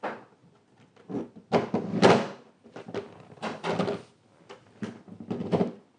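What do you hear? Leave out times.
A thin plastic Realistic portable cassette player being pushed, slid and knocked about on a wooden table top: a string of about ten scrapes and knocks.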